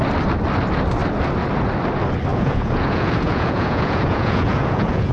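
Wind buffeting the microphone of an action camera on a mountain bike riding fast downhill. Under it is the steady rumble of the tyres rolling over a dirt and stone trail, with small knocks as the bike goes over bumps.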